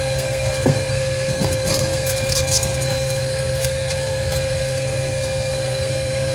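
A steady electrical hum with a thin constant whine over it, and a faint click about a second in, with a few more soft clicks as wires are handled during soldering.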